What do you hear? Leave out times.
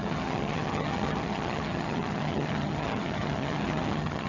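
Demolition derby car engines running steadily, a continuous engine drone with no distinct impacts.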